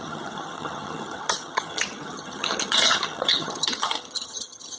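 Plastic car remote key fob shell being pried open: its snap clips give a few sharp clicks and cracks, spaced irregularly over several seconds.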